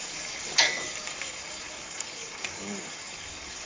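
Oil sizzling steadily as greens stir-fry in an aluminium kadai, with a perforated metal spatula scraping through them. There is one sharp clank of the spatula against the pan about a second in, and a lighter one later.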